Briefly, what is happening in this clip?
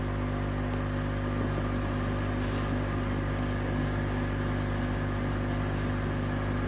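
Steady low electrical hum of running aquarium equipment, with a faint hiss over it.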